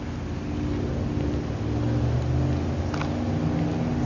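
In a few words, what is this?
motor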